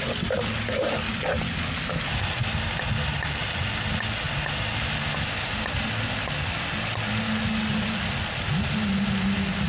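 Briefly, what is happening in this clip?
Minced pork sizzling in a non-stick frying pan while a spatula stirs it, with frequent short scrapes and taps of the spatula against the pan.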